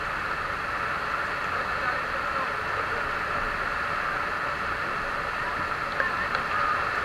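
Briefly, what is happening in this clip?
Steady rushing noise of wind-driven rain and spray around a small wooden outrigger boat.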